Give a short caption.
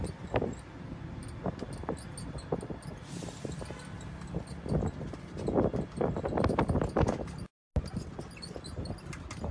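Riding on the open top deck of a double-decker sightseeing bus: a steady low rumble of the bus and road with irregular gusts and knocks of wind on the phone's microphone.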